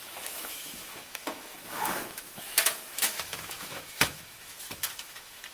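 Handling noise from a multimeter and its test leads being picked up and moved: several sharp clicks and knocks, with a short rustle about two seconds in.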